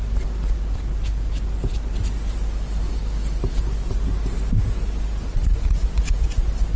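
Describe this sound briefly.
Fingers and a tissue handling and wiping a small metal vape tank section, giving scattered light clicks and rubbing.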